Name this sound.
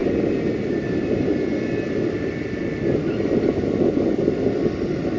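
diesel locomotive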